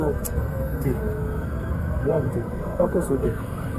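A siren sounding, its pitch sweeping up and down over and over, with voices faintly under it.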